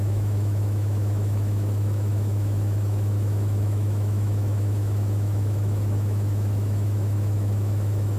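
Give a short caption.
Steady aircraft engine drone heard inside the cabin of an air-refuelling tanker, carried by a strong low hum.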